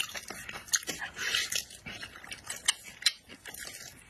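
Close-up mouth sounds of biting and chewing a sticky, sauce-glazed piece of meat: a run of sharp wet clicks and smacks, with a longer wet suck about one and a half seconds in.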